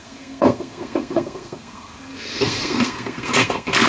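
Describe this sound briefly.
Small plastic toy tea set pieces clicking and rattling against each other and the table as cups, saucers and a pitcher are lifted out of a clear plastic teapot-shaped holder and set down. The clatter comes in bursts with short pauses between them.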